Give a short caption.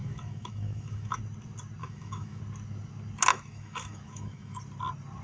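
Sharp clicks and taps of a metal wrench against hose fittings and engine parts, irregular.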